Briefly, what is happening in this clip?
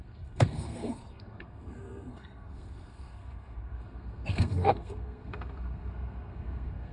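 Inside a truck cab.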